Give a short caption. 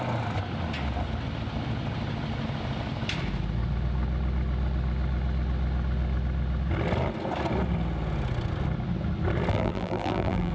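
Audi RS6 C8 twin-turbo V8 revved repeatedly while stationary.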